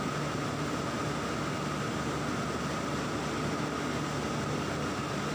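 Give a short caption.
Banana washing line running: a constant mechanical drone from its conveyors and machinery, with a steady whine over a low hum.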